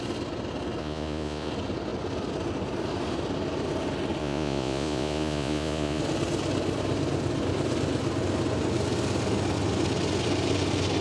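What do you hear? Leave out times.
BNSF freight train's diesel locomotives working upgrade past at close range: engine drone with the rumble of wheels on rail.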